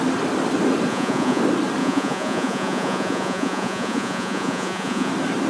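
An engine running steadily at a constant speed, with an even hum that does not change.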